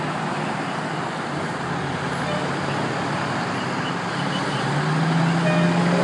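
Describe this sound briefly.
Steady multi-lane parkway traffic with cars passing close by one after another: tyre noise and engine hum that swell and fade as each car goes past.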